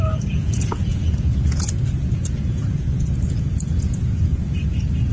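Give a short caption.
Outdoor background with a steady low rumble and a faint, short chirping call.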